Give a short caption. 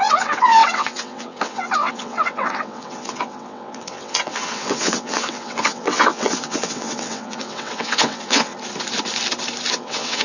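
Handling of a cardboard box.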